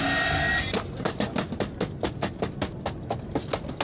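A child kicking the back of an airliner seat over and over: rapid, even thuds about five or six a second, starting about a second in after a brief steady hiss.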